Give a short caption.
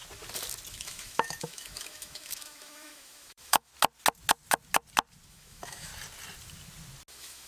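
Soft rustling and nibbling as rabbits eat leafy greens.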